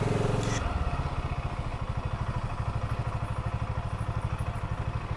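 BSA Gold Star 650's single-cylinder engine running at low revs on the move, a steady beat of evenly spaced firing pulses; it eases off slightly after about a second.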